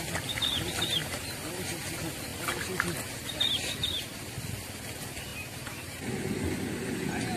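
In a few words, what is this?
bird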